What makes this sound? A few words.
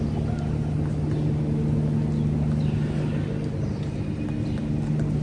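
engine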